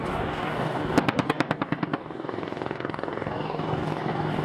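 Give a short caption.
AH-64 Apache attack helicopter flying.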